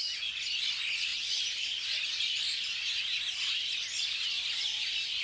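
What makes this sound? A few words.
birds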